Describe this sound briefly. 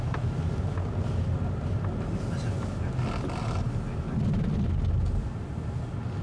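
Steady low rumble of wind on the microphone and road noise while travelling along a street.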